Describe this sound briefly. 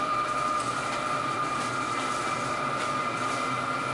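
Steady hum of the boiler room's machinery: the circulating pumps and motors of a wood chip boiler heating system. A constant high-pitched whine rides over the noise without change.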